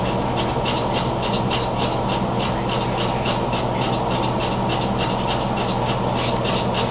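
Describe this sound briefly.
Steady low electrical hum of room tone.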